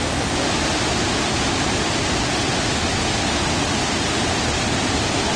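Large waterfall on the Caroní River heard close to its base: a loud, steady rush of falling water with no let-up.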